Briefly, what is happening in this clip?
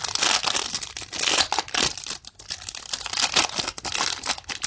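Foil wrapper of a Yu-Gi-Oh booster pack crinkling and tearing as it is pulled open by hand, a dense run of crackles with sharper rips among them.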